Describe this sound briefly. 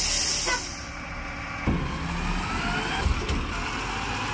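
Front-loader garbage truck's diesel engine running, with a hydraulic whine that climbs and holds while the forks work a dumpster.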